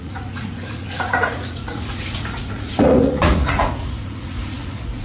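Dishes and water being handled: a few light clinks, then a loud knock and clatter of pots about three seconds in, over a low steady hum.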